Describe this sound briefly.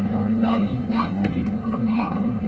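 Combine harvester running steadily, heard from inside the cab as a constant drone.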